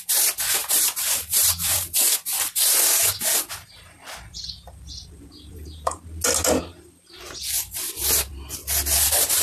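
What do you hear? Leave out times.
Quick, repeated strokes of a bristle paintbrush scrubbing a homemade nopal-mucilage wash onto a rough plaster wall.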